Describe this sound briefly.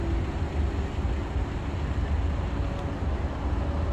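Steady hum of distant road traffic.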